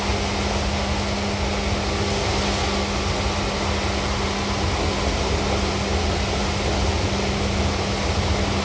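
Seibu 2000 series electric train running at a steady speed: a constant rumble of wheels and running gear with a steady hum.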